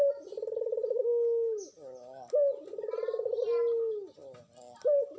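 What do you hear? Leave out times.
Collared dove (puter) cooing over and over.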